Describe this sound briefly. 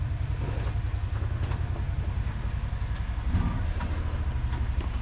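Off-road vehicle engine running steadily with a deep rumble while a Kawasaki side-by-side is winched up a steep rock face.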